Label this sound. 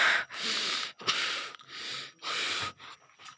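breathing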